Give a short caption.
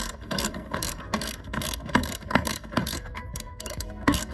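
Socket ratchet wrench clicking in quick irregular runs.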